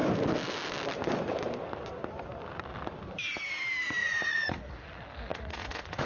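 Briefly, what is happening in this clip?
Fireworks display: aerial shells bursting with a dense crackle of small reports.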